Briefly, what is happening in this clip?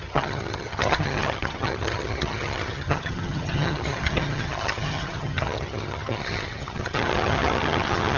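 Footsteps of a hiker walking a narrow dirt trail.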